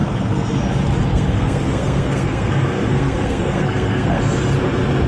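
Cruise ship deck ambience: a steady low machinery hum from the ship, with uneven wind rumble on the microphone.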